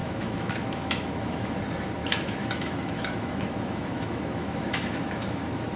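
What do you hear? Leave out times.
Scattered light clicks and metallic knocks as a circuit board and its ribbon cable are moved about on the sheet-metal back chassis of an opened LED TV.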